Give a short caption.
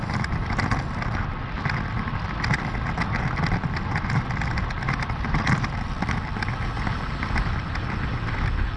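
Steady wind rush and low rumble on the handlebar camera's microphone as a road bike rolls along an asphalt road, with the tyres' road noise underneath.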